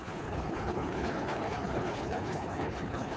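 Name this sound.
roller coaster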